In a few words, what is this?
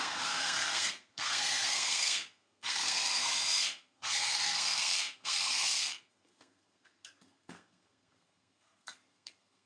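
food chopper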